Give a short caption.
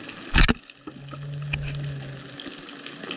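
Underwater sound picked up by a camera on a reef: a constant fine crackling, with a low wavering hum at times.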